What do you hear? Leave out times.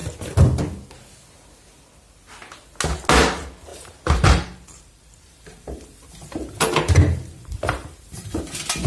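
Shoes being dropped and pushed into the drum of a front-loading washing machine: a series of irregular thunks and knocks with short pauses between them.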